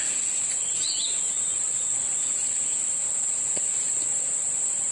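Insects droning in a steady high-pitched trill, with a brief thump at the very start and a faint short chirp about a second in.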